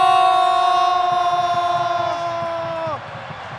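A football commentator's long drawn-out goal shout, one held note that sags slightly in pitch and breaks off with a falling tail a little over two and a half seconds in, over crowd noise.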